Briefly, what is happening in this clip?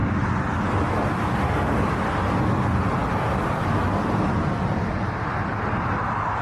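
Jet engines of a twin-engine airliner on final approach.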